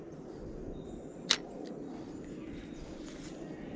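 Steady low outdoor background noise, with one sharp click about one and a half seconds in.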